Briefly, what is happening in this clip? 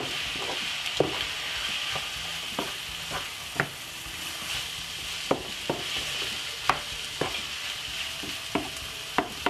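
Callaloo and mixed vegetables sizzling steadily in a frying pan as a wooden spoon stirs them, with irregular sharp taps and scrapes of the spoon against the pan.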